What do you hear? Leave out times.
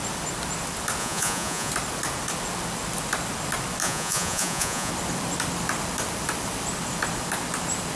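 Pileated woodpecker pecking and chiseling into a tree trunk while foraging.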